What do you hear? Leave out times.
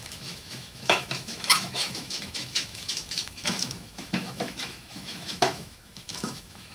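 Australian silky terrier puppies and an adult silky scrambling in a plywood whelping box: irregular claw scratches, taps and scuffles on the wood, with a few sharper knocks.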